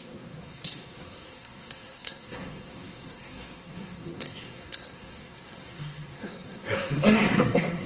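Scattered light metallic clinks, like the chains of a swinging thurible, over the low shuffle and murmur of a congregation on the move. About three-quarters of the way through comes a louder stretch of rustling and movement.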